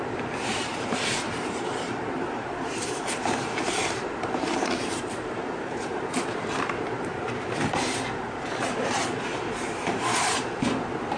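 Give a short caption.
Cardboard shipping box being handled and its packing tape slit with a utility knife: scattered taps, scrapes and rustles, with a few short rasping cuts.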